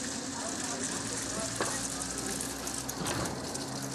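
Steady mechanical hum under a crackling hiss, from a trailer-mounted fairground ride folding its panels shut.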